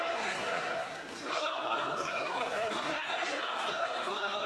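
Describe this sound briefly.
Spectators shouting at the boxers in a large, echoing hall, one long drawn-out call after another, with a few thuds among them.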